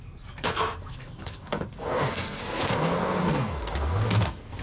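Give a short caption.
A claw hammer driving nails into a house wall: five quick runs of about six to eight sharp blows each.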